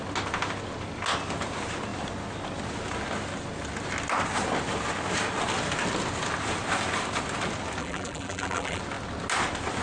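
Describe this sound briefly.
A person moving in a stiff PVC cape and high heels.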